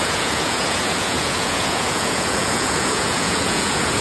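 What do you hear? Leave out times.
Waterfall and river water rushing in a steady, unbroken hiss.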